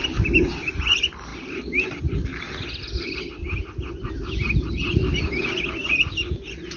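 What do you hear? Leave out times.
Muscovy ducklings peeping in many short, high chirps.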